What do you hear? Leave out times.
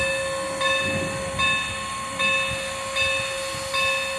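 Norfolk & Western #475 steam locomotive standing at its train, hissing steam steadily.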